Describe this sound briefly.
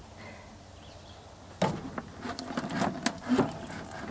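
Old gasoline being drained from a riding lawn tractor's fuel line into a plastic bucket: scattered clicks and knocks of hands working the fuel line and hose.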